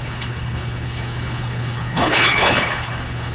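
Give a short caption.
Operator climbing onto a Cat Mitsubishi FBC18N electric forklift and buckling in: scattered clicks and clunks over a steady low hum.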